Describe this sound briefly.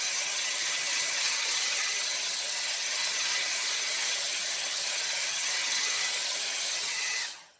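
Handheld hair dryer running steadily, blown over a wet watercolour painting to dry it: an even rush of air with a faint high whine.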